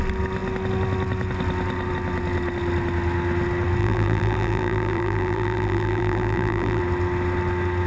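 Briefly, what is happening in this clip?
Engine and propeller of a flex-wing microlight trike running at takeoff power, a loud, steady drone as the trike leaves the ground and climbs.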